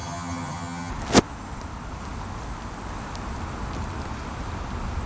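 Steady low rumble of distant city road traffic, with a single sharp knock about a second in.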